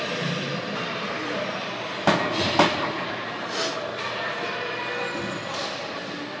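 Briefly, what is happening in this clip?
Ice hockey rink sound: spectators talking and calling out.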